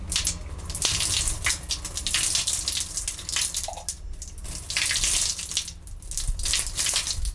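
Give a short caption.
Water poured from a ceramic jug splashing onto a wooden board as it is rinsed by hand.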